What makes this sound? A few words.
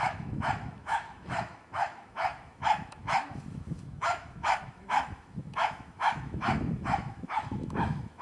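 dog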